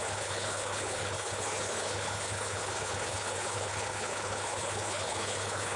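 Steady rushing background noise with a constant low hum, and a few faint light ticks over it.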